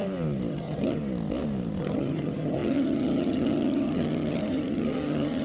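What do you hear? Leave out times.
Motocross dirt bike engine heard close up from a helmet camera, revving hard and repeatedly, the pitch climbing and dropping in quick swings as the throttle is worked on and off.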